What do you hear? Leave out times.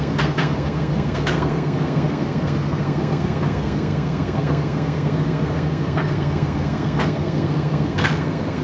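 Indesit IDC8T3 condenser tumble dryer running mid-cycle: a steady hum from the motor and fans, with irregular clicks and knocks as the load tumbles in the drum.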